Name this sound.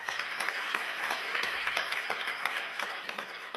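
audience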